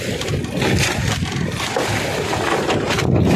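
Plastic carrier bag rustling and crinkling as it is handled, with one sharp click about one and a half seconds in.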